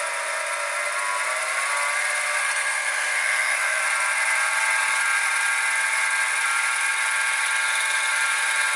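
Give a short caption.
Sieg SX2P mini mill spinning up.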